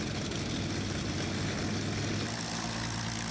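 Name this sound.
aircraft engine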